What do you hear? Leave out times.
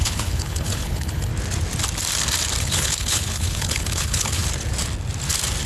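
Dry oak leaf litter crunching and crackling as a hand presses down into it.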